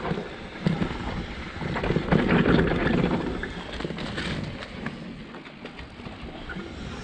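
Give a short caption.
Mountain bike running down a downhill trail: tyres rolling over the ground and the bike clattering over bumps in quick short knocks, with wind buffeting the microphone. The loudness swells and dips with the terrain.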